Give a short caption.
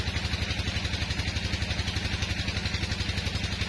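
Engine-driven band sawmill running while its blade cuts through a large hardwood log: a steady engine note with rapid, even pulsing, over a steady higher hiss from the cut.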